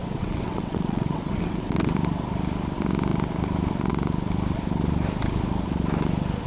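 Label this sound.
cat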